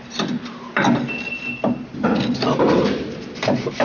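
Large open-end wrenches working a rusted hydraulic hose fitting nut. There is a sharp metallic clank about a second in, then a brief high squeak and rubbing, scraping metal as the wrenches strain against the rusted-up nuts.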